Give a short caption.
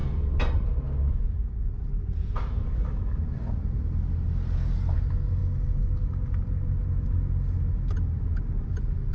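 Steady low road and engine rumble of a Citroën car driving, heard from inside the cabin.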